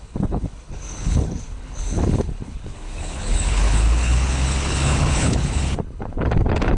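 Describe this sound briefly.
Wind buffeting the microphone on the open top deck of a moving tour bus, gusting irregularly over a low road and engine rumble.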